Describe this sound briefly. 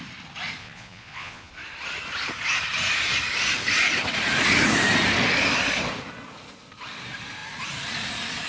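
Traxxas X-Maxx 8S RC monster truck driving over snow.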